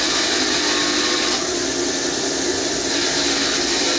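Electric fine wire wheel running steadily, its wires hissing against spark plugs held to it to scrub off carbon and rust; the hiss changes a couple of times as the plugs are moved on the wheel.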